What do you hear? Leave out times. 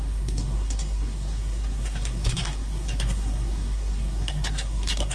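Typing on a computer keyboard.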